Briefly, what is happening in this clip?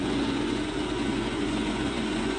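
Portable bandsaw mill's small gas engine running hard.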